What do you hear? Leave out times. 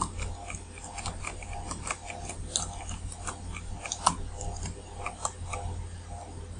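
Computer keyboard typing: a run of irregular key clicks over a steady low hum.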